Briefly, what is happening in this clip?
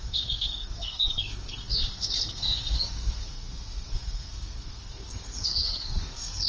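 A small songbird singing short, high, warbled phrases in three groups.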